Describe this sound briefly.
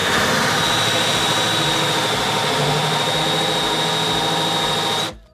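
Cordless drill with a hole saw cutting the tap hole through the kitchen worktop: a few short clicks.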